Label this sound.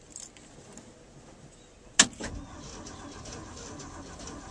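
truck starter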